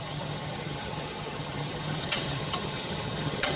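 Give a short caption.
Diced vegetables (red onion, red bell pepper, asparagus) sizzling steadily in a hot wok as they soften, stirred with a slotted metal spatula.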